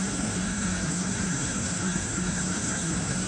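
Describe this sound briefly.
2015 DMG Mori DMU 125 monoBLOCK 5-axis machining center running with a steady low hum and drone, its table traversing slowly under a dial test indicator during a table flatness check.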